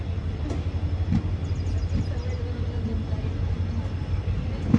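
Passenger train at a station platform: a steady low rumble with scattered clicks and knocks.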